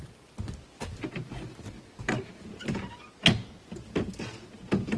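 Irregular clicks, knocks and rustling of a person handling a wooden trail-register box, with the sharpest knock a little past the middle.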